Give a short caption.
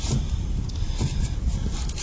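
Scattered light metal clinks and knocks as a steel wheel adapter plate is worked onto a car's bare hub studs and a lug nut is spun on by hand, over a low steady rumble.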